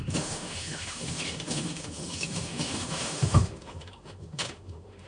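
Water running from a kitchen tap into the sink for about three and a half seconds, ending with a knock as it stops.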